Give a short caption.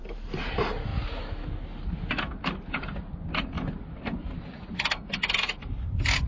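Irregular metallic clicks and clanks of a socket wrench and steel parts working the bolts on the bottom end of a tractor engine.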